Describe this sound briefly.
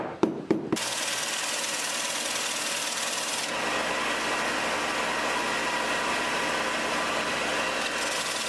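A small hammer tapping on a small wooden box in two short runs of strikes.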